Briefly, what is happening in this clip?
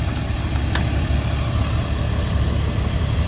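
Steady low background rumble, with a few faint ticks and a light rustle as the paper pages of an instruction manual are handled and turned.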